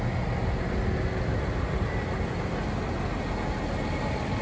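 Diesel tractor engines running steadily as a line of tractors drives slowly past close by.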